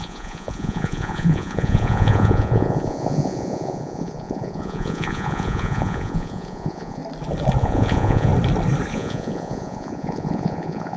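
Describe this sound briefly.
Scuba regulator breathing recorded underwater.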